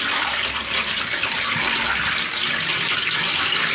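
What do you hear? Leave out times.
Cloudy water being poured slowly from the edge of a plastic tub into a plastic basin in a sink: a steady, even trickle and splash as the water is decanted off settled cornstarch.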